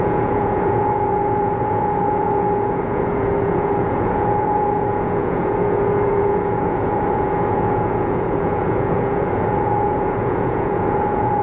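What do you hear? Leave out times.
Steady machine hum with a constant two-note drone that holds level throughout.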